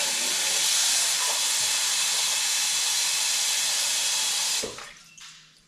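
Kitchen faucet running a steady stream of water into a stainless-steel sink, shut off about four and a half seconds in.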